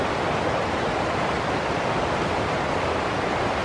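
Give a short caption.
Water of a small river rapid rushing over rocks: a steady, even rush with no breaks.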